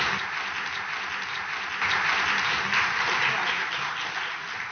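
Audience and panel applauding, many hands clapping steadily, thinning and fading toward the end.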